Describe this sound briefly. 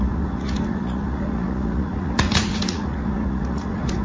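Craft knife cutting into a dry, crumbly bar of soap: crisp crackling cuts and crumbling flakes at irregular moments.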